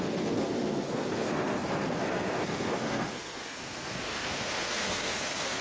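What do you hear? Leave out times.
Wind-driven lake waves breaking and washing over a rocky shore, with strong wind buffeting the microphone in a rough, rumbling roar.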